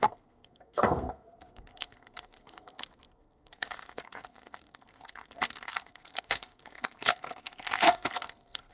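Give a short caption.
A cardboard trading-card box is opened and the plastic-wrapped pack inside is torn open and crinkled. The crackling and rustling come in three stretches with short pauses between them.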